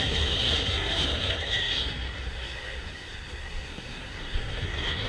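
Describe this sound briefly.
Wind rushing over a GoPro's microphone on a moving scooter, with a faint scooter engine hum and road noise underneath.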